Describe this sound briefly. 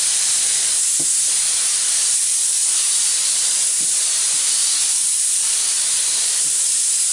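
Air spray gun hissing as it sprays candy paint, in long trigger pulls.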